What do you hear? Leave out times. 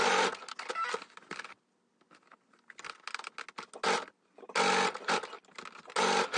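Baby Lock Sofia 2 sewing machine zigzag-stitching in short starts and stops, about a dozen bursts with brief pauses between them as the fabric is repositioned.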